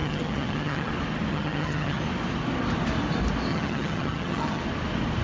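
Steady low rumbling background noise, unchanging throughout.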